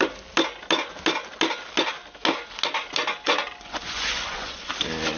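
A rapid, even series of sharp knocks, about three a second, stopping a little past halfway.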